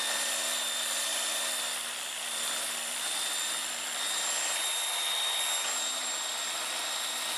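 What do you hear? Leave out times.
Dual-action (DA) sander running steadily with 180-grit paper on a painted car side skirt, a high whine over the hiss of the paper, sanding down chipped paint and feather-edging it.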